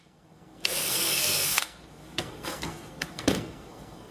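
Hand-held power drill with a twist bit boring a 5 mm hole into a wooden board for about a second, then stopping, for a hinge mounting plate's plastic grommets. A few light clicks and one sharp knock follow.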